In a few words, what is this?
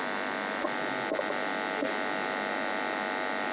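electrical hum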